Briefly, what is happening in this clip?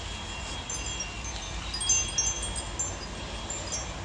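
Metal wind chime tinkling in the breeze.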